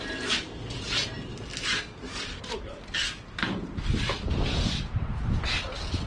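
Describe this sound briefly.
Clunks, knocks and creaks from a rusty steel hot rod body on a rolling chassis as it is pushed by hand across a concrete garage floor.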